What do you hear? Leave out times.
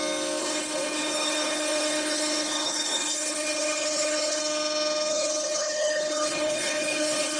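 CNC router spindle running at steady speed with a surfacing bit, planing the face of a wooden chessboard: a steady high whine with several held tones over the hiss of the cut.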